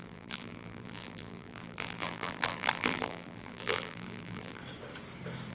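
Scattered small clicks and metal taps as the handle part of a smart door lock is pushed back into the lock body and a screwdriver is fitted to its screw.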